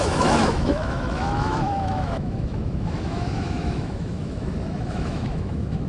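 A Sur-Ron X Light Bee electric dirt bike's motor whines with a wavering, rising pitch under throttle, with wind rushing over the microphone. About two and a half seconds in, the sound changes abruptly to steady wind noise on the microphone, with only a faint motor whine from a bike riding up a distant dune.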